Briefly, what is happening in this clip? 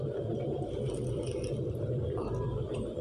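Hot oil bubbling and sizzling around a potato naan frying in a pan: a steady crackle with a few faint pops.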